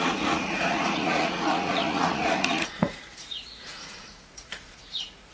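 A steady, fast-pulsing mechanical hum, about five pulses a second, cuts off suddenly about two and a half seconds in, followed by a click. After it come a few faint, short high chirps like a small bird's.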